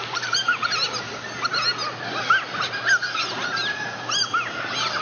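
Wrestling shoes squeaking on a wrestling mat as the wrestlers scramble: many short, sharp squeaks, several a second, over a steady low hum.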